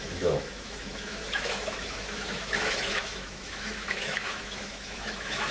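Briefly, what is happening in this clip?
Tap water running into a stainless steel bowl in a sink.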